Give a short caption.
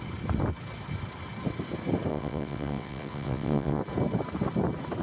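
Wind buffeting the microphone of a motorcycle riding at road speed, with the motorcycle's engine running underneath. The gusty rumble rises and falls continuously.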